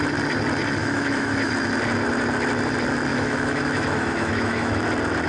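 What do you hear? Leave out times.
Haynes Roadster kit car's 1.8-litre engine running hard on track, heard from the open cockpit: the revs climb and drop again and again as it accelerates and backs off.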